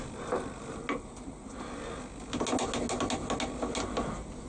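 Small metal clicks from a Warco WM180 lathe being moved and adjusted by hand: two single clicks, then a quick run of about a dozen clicks starting about two and a half seconds in.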